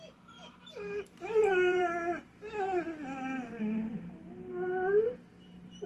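Dog whining in a few short whimpers, then giving three long howls, the middle one sliding down in pitch and the last one rising: separation howling while its owner is away.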